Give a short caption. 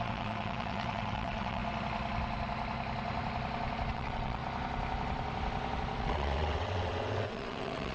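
Vintage Fiat tractor's diesel engine working as it pulls a trailer, its note steady with a couple of shifts in pitch and load along the way.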